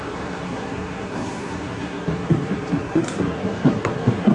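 Steady faint room hum, then from about halfway a run of soft, irregular low knocks as a hand taps and handles the front of a 32-inch LED TV.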